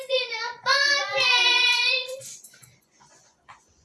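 A child singing in a high voice, with one long held note for about a second and a half in the middle.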